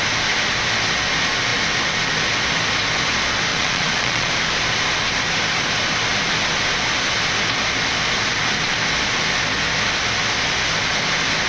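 Steady rushing flight-deck noise of a Boeing 787-9 on final approach to landing, the air rushing past the nose and windscreen blended with the cockpit's air-conditioning.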